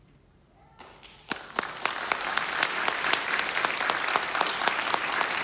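After a brief hush, an audience starts applauding about a second in, and the applause holds steady, with single claps close by standing out sharply.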